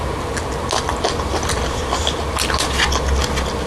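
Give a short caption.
Close-miked chewing and biting of steamed tiger prawns, with scattered sharp clicks and crackles of shell.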